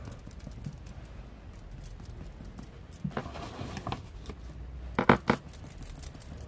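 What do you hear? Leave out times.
Fan paintbrush working wet shimmer paint over a paper journal page and flicking it on in splashes: faint scratchy brushing with a few short sharp taps.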